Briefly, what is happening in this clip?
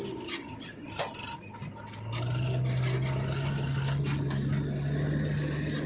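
Diesel tractor engine pulling a loaded trailer of soil, with scattered knocks and rattles from the trailer.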